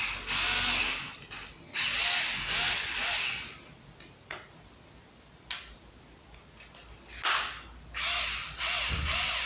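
PROTECO 3.6V Li-ion cordless screwdriver running with nothing in its chuck, in short bursts of about a second each: four runs, then three more near the end. Between the two sets come a few sharp clicks, the loudest about seven and a half seconds in, as its pivoting handle is swung from straight into the pistol-grip position.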